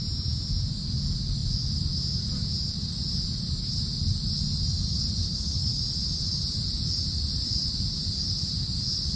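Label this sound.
cicada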